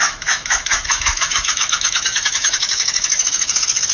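A cat's hind paw scratching rapidly against its plastic cone collar, a fast, even scraping rattle of about eight to ten strokes a second that gets slightly quicker.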